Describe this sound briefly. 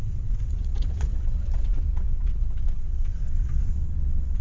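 Steady low rumble of engine and road noise inside the cabin of a Volkswagen Golf Mk4 driving slowly, with a few faint clicks.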